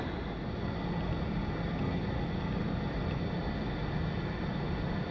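Bombardier CRJ-900 regional jet taxiing past, its twin rear-mounted turbofan engines at taxi idle: a steady low rumble with a faint high whine.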